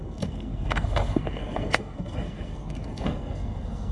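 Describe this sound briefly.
Small spinning reel, a Shimano Ultegra 1000, being cranked while fighting a hooked fish: irregular clicks and short creaks from the reel and rod over a low steady rumble of wind.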